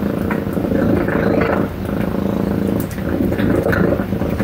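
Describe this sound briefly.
Domestic tabby cat purring while it eats wet food from a metal bowl.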